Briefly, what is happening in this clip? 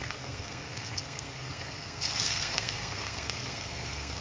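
Breadcrumb-coated banana cutlets deep-frying in very hot oil in a steel pan: a steady sizzle that swells louder at times. A few short clicks of a metal slotted spoon against the pan.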